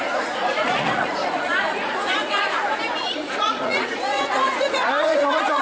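Chatter of many voices at once, children's and women's voices talking over one another in a crowd.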